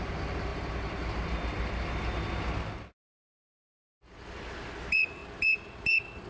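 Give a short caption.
Three short, sharp blasts on a dogger's whistle, the crane signal for luffing the boom up, over a steady low rumble. After a brief silence the three short blasts come again, with a single thump soon after.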